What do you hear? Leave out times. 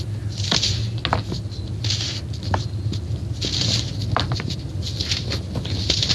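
Hands squeezing and crumbling soft, dry powdery blocks: a steady run of gritty crunching and rustling.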